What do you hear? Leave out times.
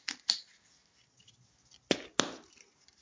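Thin plastic egg capsule of a Kinder Joy-style surprise egg being handled, split and its foil seal peeled back, in several bursts of rapid crinkling and crackling separated by quiet pauses.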